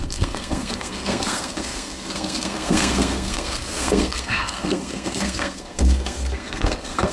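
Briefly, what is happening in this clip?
Handling noises as wigs and their packaging are moved about on a table: soft rustling and a few light knocks.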